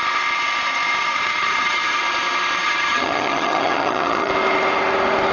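CNC wood lathe running as it turns a wooden baseball bat: a steady machine hum with a high whine, joined by a lower hum about two-thirds of the way through.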